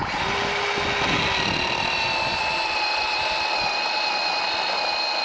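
Harbor Freight battery-powered electric chainsaw starting up and cutting through a fallen cherry log, its motor and chain giving a steady high whine that sags slightly in pitch under the load of the cut.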